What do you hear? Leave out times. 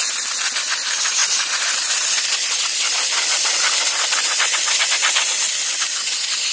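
Pressure-pot sandblaster nozzle blasting play sand onto a metal bench end.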